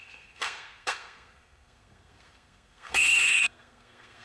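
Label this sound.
baseball bat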